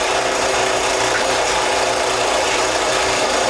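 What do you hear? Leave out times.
Central Machinery 1 HP 4x6 horizontal metal-cutting band saw running steadily, its blade cutting into 1-inch square metal stock with a dense, even grinding.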